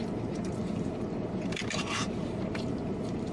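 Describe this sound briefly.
Plastic forks scraping and clicking in plastic takeout bowls of teriyaki rice while two people eat.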